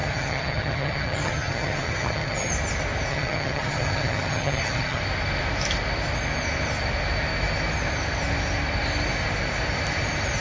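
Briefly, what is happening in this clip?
Two Class 57 diesel locomotives' EMD two-stroke V12 engines running with a steady low rumble as they approach slowly. Birds chirp throughout.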